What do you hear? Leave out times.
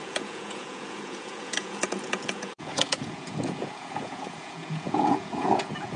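Scattered light clicks and rustles over a steady background hum.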